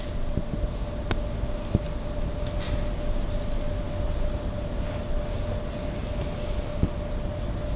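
Steady room hum and low rumble with one constant mid-pitched tone running through it, and a few faint clicks.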